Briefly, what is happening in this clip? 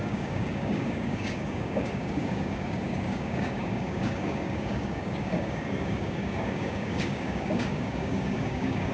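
LHB passenger coaches rolling past with a steady rumble and wheel clatter.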